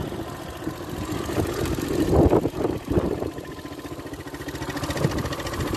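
250cc ATV engine idling steadily, with a couple of louder knocks about two and a half seconds in.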